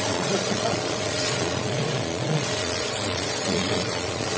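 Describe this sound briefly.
High-pressure washer running steadily: a water jet hissing against the stainless steel plates of a plate heat exchanger, with the washer pump's hum underneath.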